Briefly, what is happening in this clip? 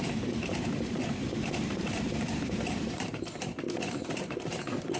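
Sewing machine stitching hand-guided embroidery through fabric in a hoop: a fast, steady needle clatter over a low running hum.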